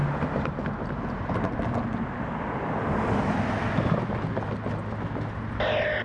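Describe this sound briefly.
Road traffic: cars driving past a railroad grade crossing.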